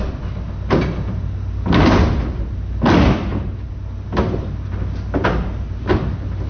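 Footsteps thudding on a pickup truck's tailgate and bed as a person climbs up and walks across it: a series of separate knocks, roughly one a second, over a steady low hum.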